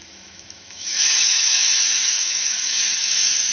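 Hot oil tempering of mustard seeds, green chillies and curry leaves sizzling faintly in a steel kadhai, then a sudden loud hiss about half a second in as the yogurt-and-gram-flour kadhi batter is poured onto it, sizzling steadily after.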